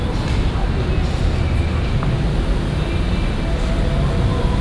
Linjiang Park, Da'an Dist. - Park at night
Park at night, Traffic noise
Da’an District, Taipei City, Taiwan, 22 June 2015